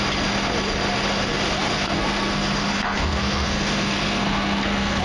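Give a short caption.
Dennis Eagle rear-loader refuse truck working its hydraulic bin lift, with a steady hum from the hydraulics under loud mechanical noise as an emptied wheelie bin is lowered from the lift.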